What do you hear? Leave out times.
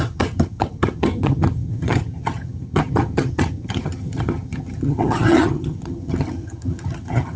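Clear plastic zippered pouch crinkling and crackling as hands squeeze and turn it, with the toys inside shifting.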